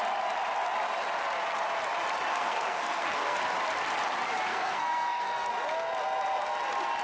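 Large arena crowd applauding, a steady even sound of many hands clapping, heard through a played-back broadcast.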